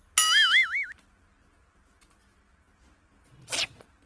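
A warbling, wavering whistle-like tone lasts well under a second, starting about half a second in. Near the end a bullfrog gives a short, harsh squawk with its mouth gaping wide.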